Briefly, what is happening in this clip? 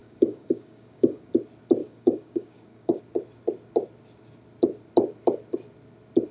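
Pen tapping and knocking against an interactive whiteboard as chemical structures are drawn stroke by stroke.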